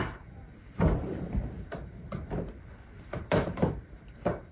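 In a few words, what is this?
makeup handling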